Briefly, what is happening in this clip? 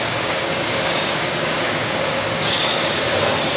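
McDonough band headrig and carriage sawing a log: a steady machine hum.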